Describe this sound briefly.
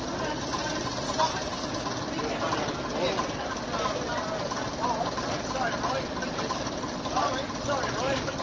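Leyland OPD2/1 double-decker bus's six-cylinder diesel engine idling steadily, with the indistinct chatter of people standing nearby over it.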